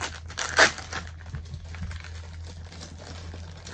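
Plastic blind-bag packets being torn open and crinkled by hand, with two sharp rips in the first second, then softer crinkling.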